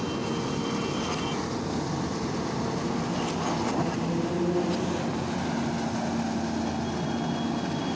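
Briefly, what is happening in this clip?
Volvo EC210B crawler excavator working, its diesel engine running steadily with a constant hum while the boom and bucket dig.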